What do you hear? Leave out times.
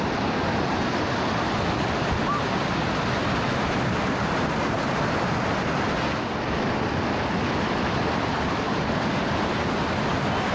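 Steady rush of whitewater pouring over a river ledge rapid.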